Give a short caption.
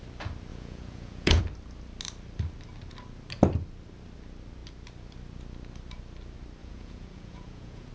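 Socket ratchet clicking in short, irregular runs while bolts are loosened on a Tecumseh small-engine carburetor.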